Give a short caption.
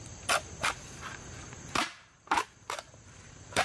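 A tool chopping wood: sharp, irregular strikes in bursts of a few blows, with short pauses between the bursts.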